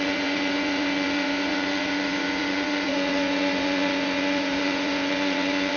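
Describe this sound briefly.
IndyCar 2.2-litre twin-turbo V6 at full throttle, heard from the onboard camera: a steady high-revving engine note holding its pitch.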